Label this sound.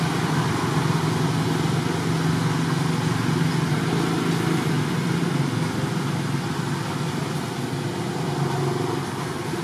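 vehicle engine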